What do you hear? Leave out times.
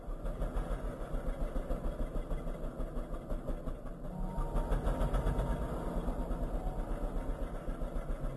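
Royal Enfield Thunderbird 350's single-cylinder engine running at idle through its chrome silencer, with an even, pulsing exhaust beat.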